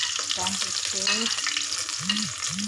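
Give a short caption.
Sliced onions sizzling as they fry in hot oil in an aluminium pot, with a few clicks of a metal ladle stirring against the pot.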